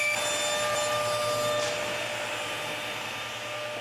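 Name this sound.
table saw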